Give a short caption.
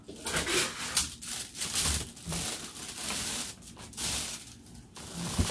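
Clothes being handled and moved: fabric rustling and crinkling in irregular bursts, with scattered sharp clicks.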